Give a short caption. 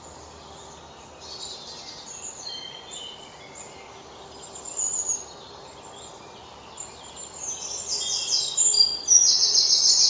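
Birds chirping throughout.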